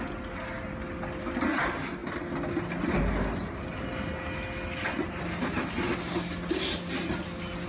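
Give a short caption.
Hydraulic scrap metal shear and excavator running steadily, with repeated clanks and stretches of crunching as scrap car-body metal is dropped and pushed into the shear's hopper and cut.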